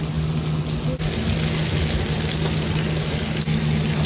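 Breaded flounder fillets frying in hot oil in a cast iron skillet: a steady, dense crackling sizzle, with one small click about a second in.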